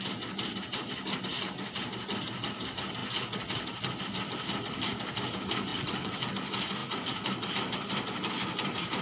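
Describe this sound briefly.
Massey Ferguson tractor's diesel engine running steadily while its mounted reaper cuts soybeans, the cutter bar and conveyor chains clattering rapidly.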